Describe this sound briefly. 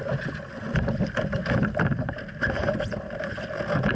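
Water rushing and splashing along the hull of an RS Aero sailing dinghy going fast through chop, surging and easing with the waves.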